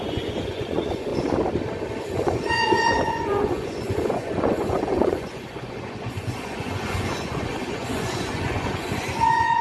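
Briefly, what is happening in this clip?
Train running along the line with a steady rumble and rattle of wheels on track.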